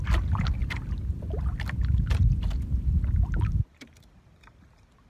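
Wind buffeting the microphone and water slapping against a small outrigger boat's hull, dotted with scattered sharp clicks as the fishing line is hauled in by hand. About three and a half seconds in it cuts off suddenly to near silence with only faint ticks.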